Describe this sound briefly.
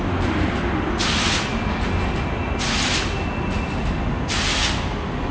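Water from a Space Printer water clock falling in timed curtains of droplets and splashing into its basin: a steady rushing hiss.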